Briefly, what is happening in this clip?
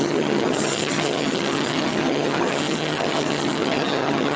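CN mixed freight train's cars rolling slowly past: a steady rumble and rattle of steel wheels on the rail, with a regular clickety-clack.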